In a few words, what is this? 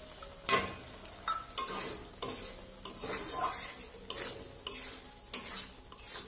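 stirring spatula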